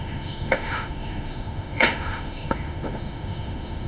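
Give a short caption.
Chef's knife chopping carrots on a stone cutting board.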